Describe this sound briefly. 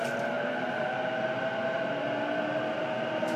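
JR East E233-7000 series electric train heard from inside motor car MoHa E233-7433: the inverter and traction motors whine in slowly rising tones as the train accelerates, with the running noise growing louder.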